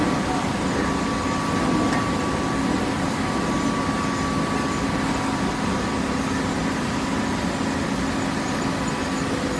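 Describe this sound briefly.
Horizontal hydraulic baler running: a steady machine hum with a few held tones over a constant mechanical noise, some of the tones coming and going along the way.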